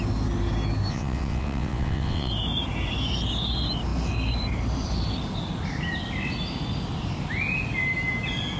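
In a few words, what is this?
songbird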